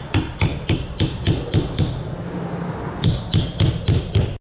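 A hammer tapping a socket used as a seal driver, driving a lip oil seal into the bore of a Peerless 1050 right-angle gearbox housing. The metallic strikes ring and come about three or four a second, with a pause of about a second midway, then a second run. The sound ends abruptly near the end.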